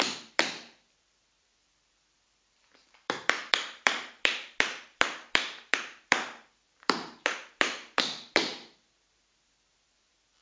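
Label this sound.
tap shoes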